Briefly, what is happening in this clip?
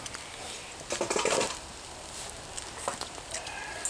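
Small clicks and rustles of people eating and handling food and lettuce at a table.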